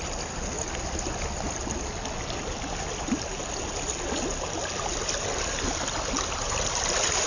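Steady rushing sound of running water, like a small stream.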